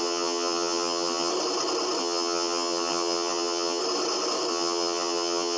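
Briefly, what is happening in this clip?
Homemade RC tractor running.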